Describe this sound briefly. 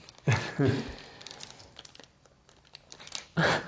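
Small plastic component bag crinkling and plastic game tokens being handled.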